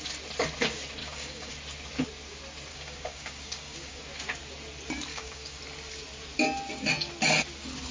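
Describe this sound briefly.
Steel utensils clinking and knocking: a spoon against a steel mixer jar of ground masala paste, in scattered taps.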